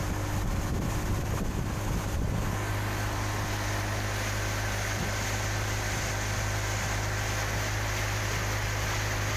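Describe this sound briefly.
Yamaha 40 hp outboard motor running steadily at cruising speed, pushing the speedboat along, with wind and water rushing past.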